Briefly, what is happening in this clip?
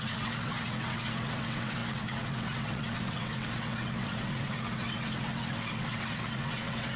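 Tractor engine running at a steady speed, pulling a mounted seed drill while it sows, over a steady hiss and rattle of soil moving past the drill's coulters.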